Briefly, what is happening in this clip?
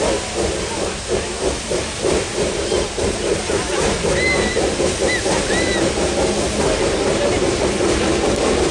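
Steam locomotive getting under way.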